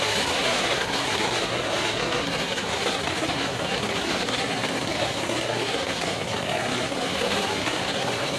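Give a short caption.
Motorcycle engine running steadily while riding, heard from an onboard camera with wind rushing over the microphone.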